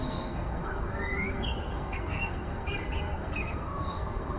The microphone is a Sennheiser mono shotgun mic, positioned in the window of a third floor attic of a house in Peterborough, Ontario, Canada. Peterborough is a small city located between Toronto and Ottawa with a long history of working class manufacturing jobs, and more recently the city has been strongly influenced by two post-secondary institutions. The neighbourhood where the microphone is positioned is just adjacent to downtown Peterborough and is known as The Avenues. It was initially built as a suburb to house the workers employed at the General Electric manufacturing facility. The facility is now a nuclear processing plant, and the neighbourhood has evolved to house a mix of tenants and homeowners – from students renting homes to the middle and working classes.
This microphone picks up lots of sounds of residential life – the sounds of heating exhaust from houses, cars and trucks coming and going, and people going about their day.